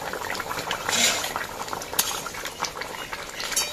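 Thick curry gravy bubbling at a boil in a wok, with a metal spatula clinking and scraping against the pan as it is stirred. There is a brief louder hiss about a second in.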